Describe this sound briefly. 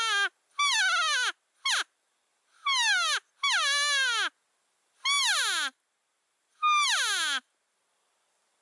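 Hand-held cow elk call blown by a hunter.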